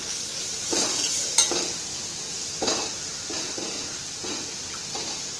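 Red chilli and onion masala sizzling gently in a stainless steel kadai while a steel spoon stirs it, scraping and clicking against the pan several times.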